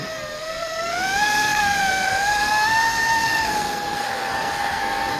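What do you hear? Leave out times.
Airblade ZMR150 mini racing quadcopter's motors and propellers whining, heard up close from its own onboard camera. The pitch sags slightly.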